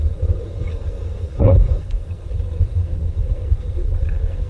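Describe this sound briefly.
Muffled low rumble of water around a camera held underwater.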